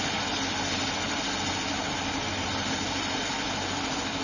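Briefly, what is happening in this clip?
Rescue helicopter's turbine engine running at ground idle with the main rotor turning slowly: a steady drone.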